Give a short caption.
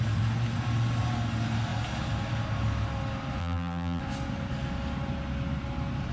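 Engine of a truck loaded with acacia logs labouring up a steep, muddy slope: a steady low drone under heavy load.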